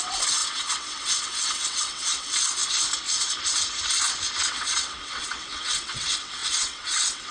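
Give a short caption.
Espresso machine steam wand.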